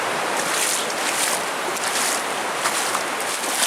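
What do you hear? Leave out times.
Fast, shallow creek water rushing steadily over gravel, with short splashes now and then.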